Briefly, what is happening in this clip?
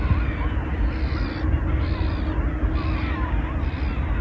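A flock of birds calling over the lake at night: many short, overlapping calls repeating again and again.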